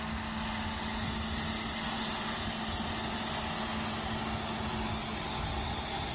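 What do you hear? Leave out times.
John Deere six-cylinder diesel tractor running steadily under load while pulling a reversible plough through the soil.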